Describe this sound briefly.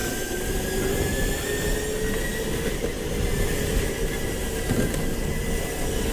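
Go-kart running at speed, heard from on board: a steady motor whine that rises slowly in pitch over a rough rumble of tyres and wind.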